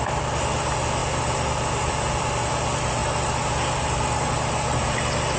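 A steady low engine hum in the background, with a couple of faint clicks near the start.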